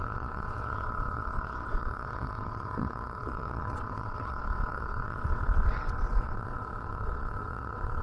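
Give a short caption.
Wind rumbling on the microphone and small waves slapping a plastic fishing kayak's hull, with a steady faint whine underneath and an occasional light click.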